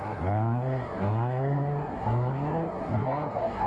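UAZ-452 'Bukhanka' van's engine revved hard again and again as it drives through deep mud, the pitch climbing with each throttle burst, about five times.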